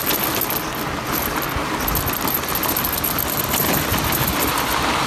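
Fat bike rolling over a dirt road: a steady rush of tyres on the ground with light rattling and clicking from the loaded bike, and one sharper click about four seconds in.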